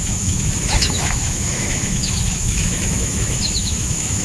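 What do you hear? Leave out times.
Outdoor marsh ambience.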